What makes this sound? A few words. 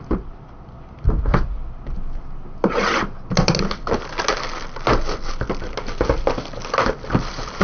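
shrink wrap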